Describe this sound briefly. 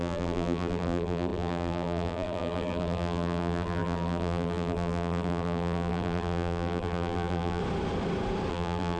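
Kart engine at racing speed heard from the driver's seat, its note dropping and rising again through the corners over a steady rush of noise.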